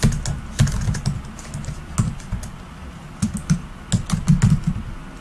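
Typing on a computer keyboard: irregular keystrokes in quick runs, with a short lull about halfway through.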